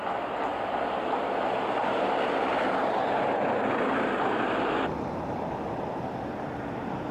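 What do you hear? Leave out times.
Steady outdoor street traffic noise as a horse-drawn carriage and cars roll past.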